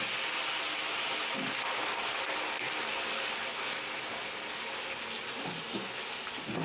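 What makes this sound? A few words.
frying onions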